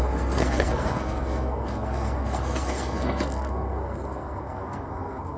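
Light scraping and rubbing of hands working on a potted bonsai, a few faint scattered ticks, over a steady low hum that eases off partway through.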